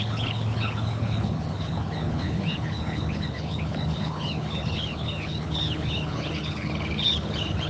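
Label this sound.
sandpiper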